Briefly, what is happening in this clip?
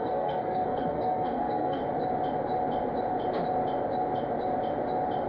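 Steady running noise inside a diesel railcar rolling slowly.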